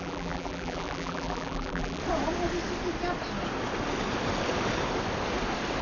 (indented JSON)
{
  "title": "鐵堡, Nangan Township - Abandoned military sites",
  "date": "2014-10-14 13:38:00",
  "description": "Sound wave, On the rocky coast, Abandoned military sites, Tourists\nZoom H6 +Rode NT4",
  "latitude": "26.14",
  "longitude": "119.92",
  "altitude": "8",
  "timezone": "Asia/Taipei"
}